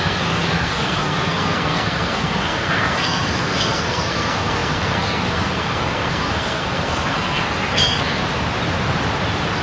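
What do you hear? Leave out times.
Outdoor ambience of bird chirps and quick high trills over a steady background hiss.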